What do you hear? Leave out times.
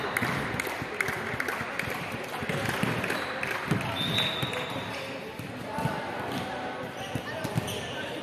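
Indoor volleyball play in a large sports hall: players' voices calling over repeated thuds of the volleyball bouncing and being struck.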